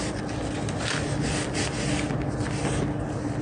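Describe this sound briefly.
Paper being folded and creased by hand and slid over a plastic table cover.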